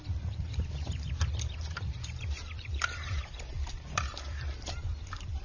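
Eating sounds at a table: a spoon scraping and clicking on plates and people chewing, a string of short clicks over a steady low rumble.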